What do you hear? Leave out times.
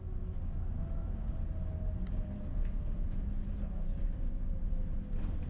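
ADL Enviro400 double-decker bus running on the road: a steady low engine rumble whose drone shifts up and down in pitch.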